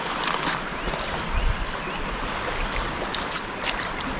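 Steady rush of a river flowing over a stony bed, with a few short ticks and a brief low bump about one and a half seconds in.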